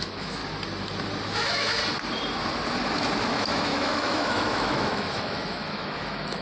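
A passing vehicle's noise swelling up about one and a half seconds in and fading away near the end.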